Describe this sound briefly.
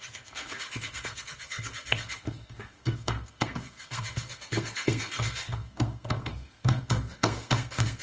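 Hands working and pressing soft yeasted colomba dough on a work surface: rubbing and handling noises with irregular small knocks.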